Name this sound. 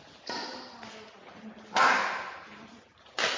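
badminton racket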